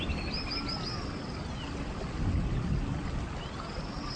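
Bird chirps over a low steady background hum: a quick run of rising-and-falling chirps about half a second in, and the same run again near the end.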